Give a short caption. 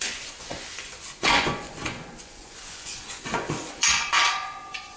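Metal clanks and clinks as steel parts and bolts are handled against the sheet-steel tractor grille shell.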